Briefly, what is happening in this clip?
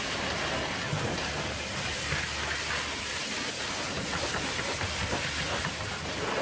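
High-pressure washer lance blasting a water jet against a truck's steel fuel tank and the trailer's undercarriage: a steady hiss with spatter, unbroken throughout.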